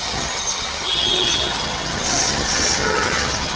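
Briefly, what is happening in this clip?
Street traffic running steadily.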